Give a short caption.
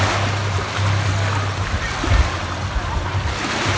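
Small sea waves washing at the shore.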